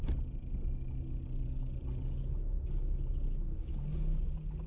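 Car engine running at low speed with steady road rumble, heard from inside the cabin. A single sharp click about a third of a second in, and the engine note rises slightly about four seconds in.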